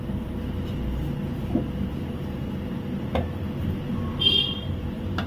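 Wooden rolling pin rolling out roti dough on a wooden board: a low steady rumble with a few light clicks and knocks, and a short ringing clink just before four and a half seconds in.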